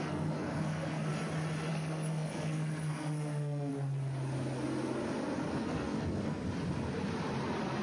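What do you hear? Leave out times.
Twin-engine propeller airplane flying low and close, its propellers giving a loud, steady hum over a rushing noise.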